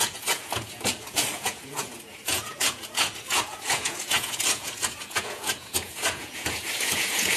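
A wooden rod working fresh concrete down through a steel rebar cage to compact it, giving sharp knocks about two or three times a second. A steady hiss joins near the end.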